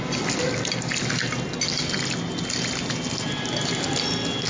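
A hand squishing and mixing raw chicken pieces in a wet spice marinade on a plate, giving soft, irregular wet clicks and squelches.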